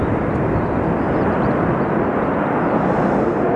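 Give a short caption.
Loud, steady jet engine noise from a Sukhoi Su-35 fighter taking off and climbing away.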